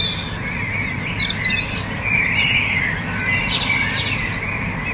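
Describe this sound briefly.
Dawn chorus: many birds singing and calling at once in short, overlapping phrases, with a steady low hum underneath.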